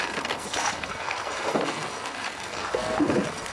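Wooden rowing skiff under way: the oars knock in their rowlocks and splash through the water in repeated strokes, over wind buffeting the microphone.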